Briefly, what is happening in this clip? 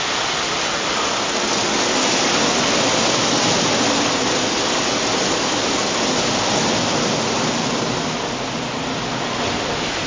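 WashTec SoftWash rollover car wash at work: water spray and the spinning top and side brushes make a steady rushing hiss like heavy rain, swelling and easing a little as the brushes travel.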